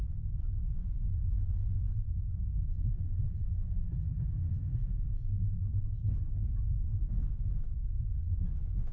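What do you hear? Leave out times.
Tram running along the track, heard from the driver's cab: a steady low rumble of the wheels and running gear.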